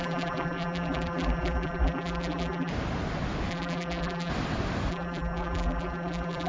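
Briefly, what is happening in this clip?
Small surf breaking and washing up a flat sandy beach: a steady rush of water that swells a little now and then.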